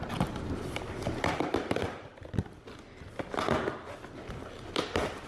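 Cardboard shipping box being handled and its taped flaps pulled open: a string of sharp, irregular cardboard cracks and knocks with softer rustling in between.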